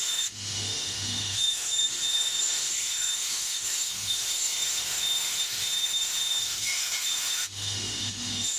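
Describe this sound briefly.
Vertical bandsaw cutting thin aluminium sheet: a steady hissing cut with a high whine over the motor's hum, easing briefly a few times as the sheet is turned.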